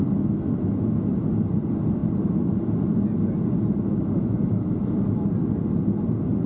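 Steady low cabin rumble of a Boeing 737-700 in flight, the airflow and its CFM56-7B turbofan engines heard from inside the passenger cabin, during the descent to land.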